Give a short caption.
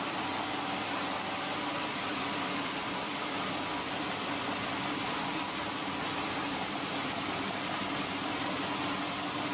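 Large bandsaw mill running steadily, its blade ripping lengthwise through a timber plank with a loud, even, continuous machine noise.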